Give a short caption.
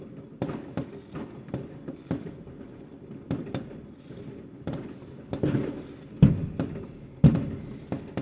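Fireworks going off all around: a dense, continuous crackle of many distant bangs, with a few louder, nearer bangs standing out, several of them late on.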